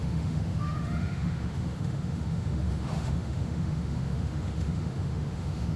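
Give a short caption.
Prawns sizzling steadily as they pan-fry in hot oil in a wok, over a low, constant hum.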